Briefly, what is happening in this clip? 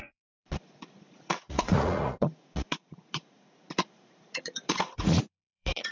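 Wooden beach rackets striking a small rubber ball in a fast rally.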